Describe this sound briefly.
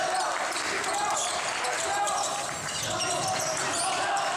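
Basketball game play on a wooden gym floor: the ball bouncing as players dribble, short knocks echoing in the hall, over a steady din of voices from players and spectators.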